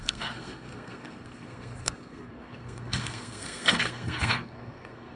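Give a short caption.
Spinning reel being worked by hand.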